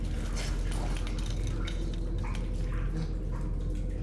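Scuffling on a debris-strewn floor: scattered light scrapes and clinks over a steady low hum.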